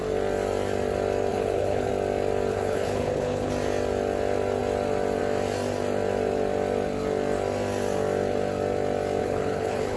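Bench grinder running steadily with a wax-loaded cloth buffing wheel while a wooden knife handle is buffed against it, a constant machine hum that cuts off suddenly near the end.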